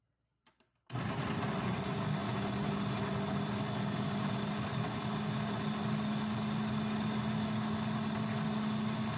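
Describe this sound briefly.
Food processor motor puréeing tomatoes.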